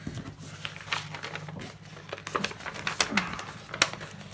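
Paper sticker sheets rustling and crinkling as they are handled and shifted on a desk, with a string of small taps and clicks, two sharper ones about three and four seconds in.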